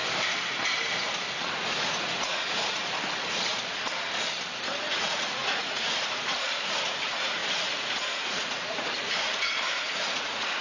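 Automatic packing-line machinery running: a loud, steady, dense mechanical noise with faint clicks and no clear rhythm.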